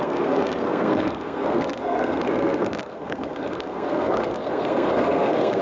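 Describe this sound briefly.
Road and tyre noise of a car cruising at highway speed, a steady rushing noise that swells and dips.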